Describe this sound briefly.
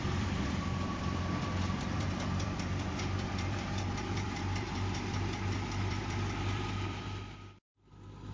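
A diesel tractor engine, a Massey Ferguson 385, runs steadily under load as it drives a wheat thresher, with a steady high whine from the spinning thresher and the rushing noise of straw being fed and threshed.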